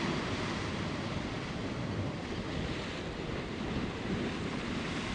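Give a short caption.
Rough sea surf washing and breaking over shore rocks, a steady rush that swells a few times.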